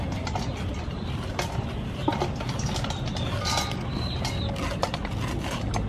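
A knife cuts kernels off an ear of white corn, making irregular crisp clicks as the kernels drop into a stainless steel bowl.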